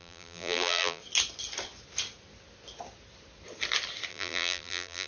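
A zipper on a fabric project pouch being pulled open in one quick stroke about half a second in, followed by faint handling rustles and clicks.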